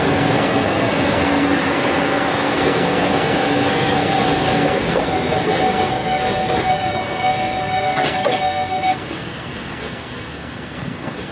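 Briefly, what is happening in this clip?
Watarase Keikoku Railway WKT-series diesel railcar running past close by, engine running and wheels on the rails, with clicks and knocks as it goes over the track.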